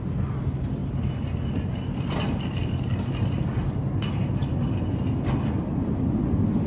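Shopping cart rolling over a concrete floor: a steady low rumble from the wheels, with a few sharp rattles of the metal cart.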